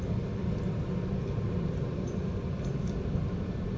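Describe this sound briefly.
A steady low rumble, with a few faint sharp clicks from hand tools working on the engine's valve train.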